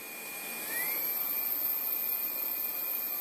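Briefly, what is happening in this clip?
Vax ONEPWR Blade 4 cordless stick vacuum's brushless motor starting up with a rising whine.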